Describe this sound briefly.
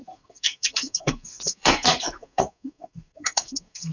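Two quick flurries of sharp clicks and clatter.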